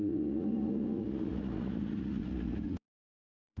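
Kawasaki Z900's inline-four engine under way, its note rising slowly as the bike gathers speed, then holding steady. The sound cuts out abruptly to silence about three seconds in.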